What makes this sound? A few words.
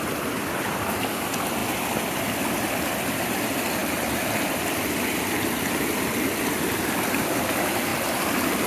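stream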